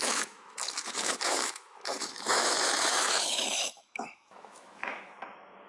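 Loud slurping sips of an iced drink in a series of short noisy sucks, then one long sip about two seconds in, followed by a few fainter slurps.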